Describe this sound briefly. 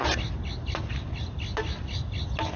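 Sharp plastic taps of a hollow yellow wiffle ball bat against the pavement.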